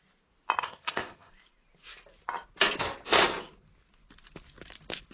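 Plastic water jugs knocking and clattering as they are handled and filled with water, with sharp clicks about half a second in and a louder rush of noise a little after halfway.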